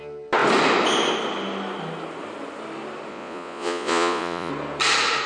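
Squash ball being struck by rackets and smacking off the court walls: about five sharp thwacks, two near the start and three from about three and a half seconds in, each ringing on in the court's echo.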